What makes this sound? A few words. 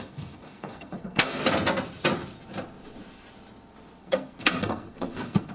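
battery box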